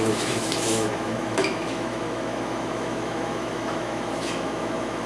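Steady hum of an electric box fan running, with one sharp click about one and a half seconds in.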